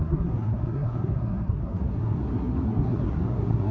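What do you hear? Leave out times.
Steady cabin noise inside an Airbus A330-300 in flight: an even, deep rush of engine and airflow noise with no distinct events.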